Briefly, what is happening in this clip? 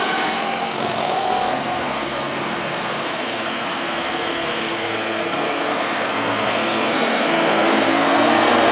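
Traffic on a steep mountain climb: heavy trucks' diesel engines labouring uphill, with motorcycles and cars passing.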